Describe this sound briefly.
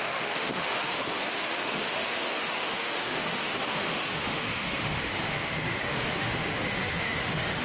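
Hurricane Ian's winds and driving rain.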